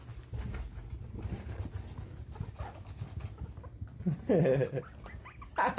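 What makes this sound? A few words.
guinea pig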